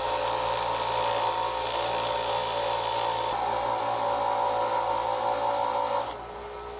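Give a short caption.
Cordless drill spinning an engine valve against a bench grinder's brass wire wheel.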